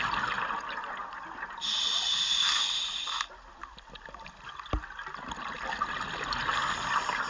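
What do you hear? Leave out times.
Scuba breathing underwater through a regulator.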